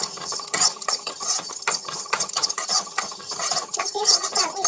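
A spatula scraping and stirring whole black peppercorns and seeds roasting in a metal pan. The hard spices rattle and skitter across the metal in quick, uneven scrapes.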